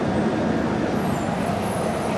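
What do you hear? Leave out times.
Mercedes-Benz O405 bus with Walter Alexander body heard from inside the passenger cabin while moving: a steady din of diesel engine, drivetrain and road noise.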